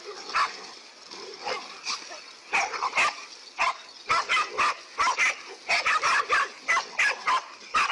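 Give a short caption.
Several dogs barking at a rearing snake: a rapid, continuous run of sharp barks, often overlapping.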